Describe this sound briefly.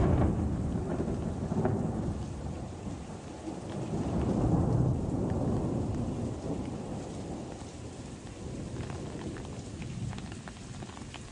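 Heavy summer downpour with a steady hiss of rain and scattered drips.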